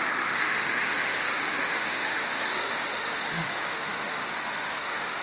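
Small waterfall cascading over rocks: a steady rush of white water with no break, easing slightly near the end.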